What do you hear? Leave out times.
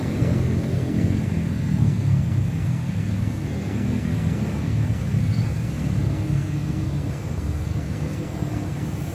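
Indistinct voices outdoors over a steady low rumble.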